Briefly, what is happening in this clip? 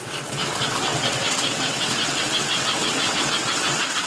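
American Flyer S-gauge toy steam locomotive pulling freight cars: a few clicks.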